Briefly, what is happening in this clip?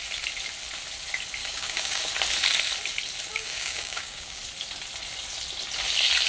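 Fish pieces sizzling and crackling as they fry in hot oil in an iron wok, stirred and turned with a spatula.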